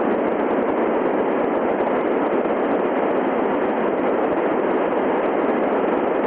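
Loud, steady FM hiss from the Icom IC-9700 receiver tuned to the satellite's FM downlink, with no station coming through: the empty channel sounding between transmissions. It cuts out briefly near the end.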